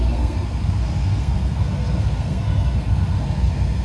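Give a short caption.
Fendt 728 Vario tractor running steadily, heard from inside its cab as it pulls a baler along the swath: a steady low rumble.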